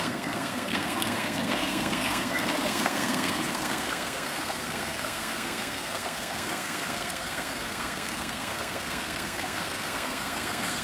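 Water rushing steadily down the shallow granite channel of the Diana Memorial Fountain, a constant stream-like splashing.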